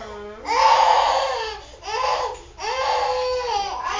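Baby crying in a run of four high-pitched wails, about one a second.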